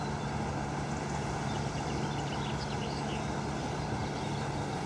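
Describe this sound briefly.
Lake aeration unit running: a steady mechanical hum at constant pitch that does not change throughout.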